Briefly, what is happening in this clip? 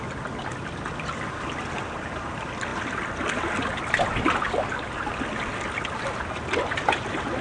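Sprint kayak paddles splashing through the water: a steady trickling wash with many small splashes.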